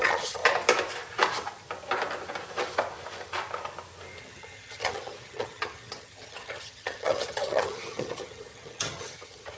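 Irregular small clicks, taps and light clatters of plastic and metal parts being handled and adjusted: the landing gear door linkage of a model jet airframe.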